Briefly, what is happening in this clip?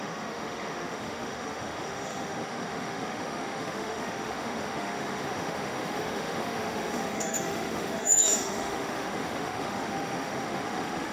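Class M6 diesel locomotive running slowly with a steady engine drone as it is brought up to couple onto the train.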